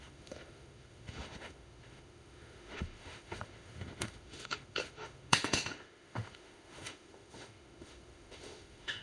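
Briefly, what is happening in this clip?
Scattered clinks, knocks and footsteps of tools being handled on a garage floor.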